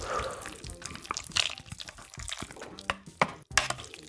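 Wooden chopsticks stirring and lifting ramen noodles in hot broth in a stainless steel pot: wet sloshing and dripping, with scattered sharp clicks.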